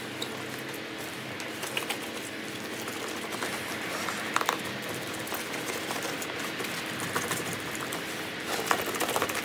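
Gloved hands handling a latex drysuit neck seal and rolling it down with a small hand seam roller: scattered soft clicks and rubbery rustles, with a few louder crinkly bursts about halfway and again near the end, over a faint steady room hum.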